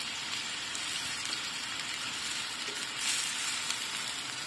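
Chicken breast pieces sizzling steadily as they are lightly pan-fried in oil, with the sizzle swelling briefly about three seconds in.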